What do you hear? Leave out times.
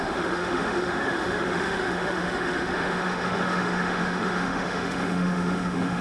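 Personal watercraft engine driving a flyboard.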